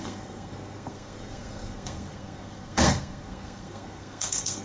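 A plastic toy oven door shutting with a sharp knock about three seconds in, then a few quick clicks near the end as a knob on the toy kitchen is turned.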